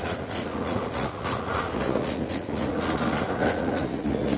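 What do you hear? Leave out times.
Insect chirping.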